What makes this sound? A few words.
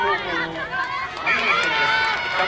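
voices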